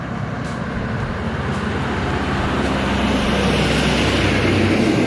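A truck passing on a highway: tyre and engine noise growing steadily louder to a peak near the end, with a low engine hum beneath.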